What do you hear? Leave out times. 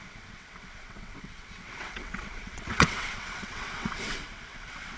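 Raft riding down a tube water slide: water rushing and hissing under and around it.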